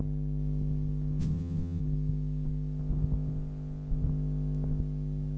Sound effects > Objects / House appliances
Electromagnetic Field Recording of Polytone Mini-Brute Guitar Amplifier
Electromagnetic field recording of a Polytone Mini-Brute Guitar amplifier. You can clearly hear the switch turning it on at the beginning. Electromagnetic Field Capture: Electrovision Telephone Pickup Coil AR71814 Audio Recorder: Zoom H1essential
field, coil, magnetic, guitar, amplifier, field-recording, electrical, noise